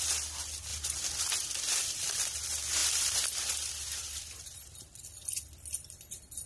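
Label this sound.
leaves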